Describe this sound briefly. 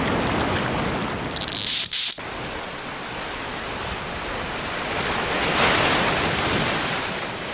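Fast river rapids and whitewater rushing steadily.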